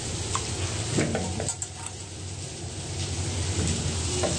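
Cut radish pieces swished by hand in water in a steel bowl: steady splashing and sloshing, with a few light knocks of the pieces against the bowl.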